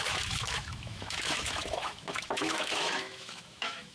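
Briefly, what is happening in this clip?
Chunks of raw beef tipped off an aluminium tray into a large aluminium pot of water, splashing and plopping in, with clinks of metal on metal. Quieter sloshing follows as a ladle stirs the meat in the water.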